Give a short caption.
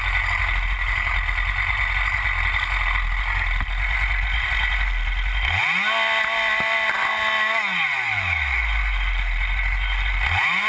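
Husqvarna 346XP two-stroke chainsaw.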